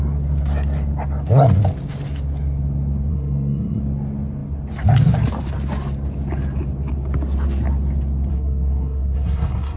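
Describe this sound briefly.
Two dogs play-fighting.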